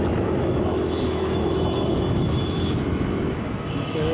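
Scooter engine running while riding through traffic, a steady hum under heavy wind rush on the microphone.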